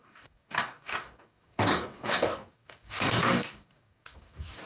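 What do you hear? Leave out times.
Dyson DC08 cylinder vacuum running with its crevice tool on carpet.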